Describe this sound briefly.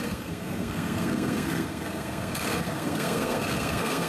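Stock car V8 engines revving up and down again and again, the pitch rising and falling in repeated sweeps.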